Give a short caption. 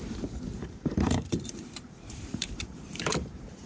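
About five dull knocks and rattles of fishing gear against a plastic sit-on-top kayak, as the landing net and rod are handled.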